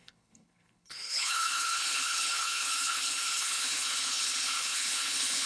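Cordless drill spinning up about a second in and running a P500 sanding pad from a 3M headlight restoration kit against a plastic turntable dust cover: a steady whine with a rasping hiss, dipping slightly in pitch partway through, then cutting off suddenly near the end.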